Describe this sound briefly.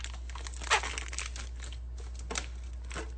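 Plastic drink bottles and cans being set down on refrigerator door bins and shelves: clusters of short knocks and clunks, broken by sudden cuts.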